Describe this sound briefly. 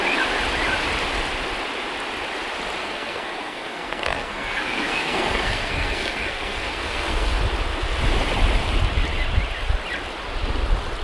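Wind buffeting the microphone over waves lapping at the shore of a large reservoir.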